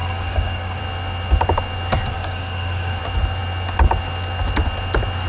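A few scattered keystrokes and clicks on a computer keyboard and mouse while typing numbers into a field, over a steady low hum and a faint high whine.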